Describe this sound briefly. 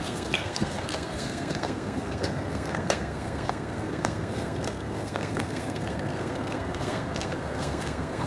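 A Staffordshire bull terrier licking and nibbling at her own paw: faint wet licks and small nibbling clicks, scattered irregularly, a few a little louder than the rest.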